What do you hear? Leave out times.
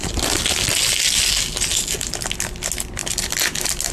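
Foil trading-card pack wrappers crinkling and rustling in the hands, in irregular bursts with sharp crackles, as 2017 Bowman Chrome packs are handled and opened.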